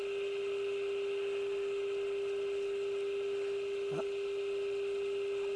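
Steady single-pitch test tone from the speaker of a Zenith vacuum-tube AM clock radio, produced by the modulated 455 kHz IF signal fed into its antenna while the IF transformer is being peaked during alignment.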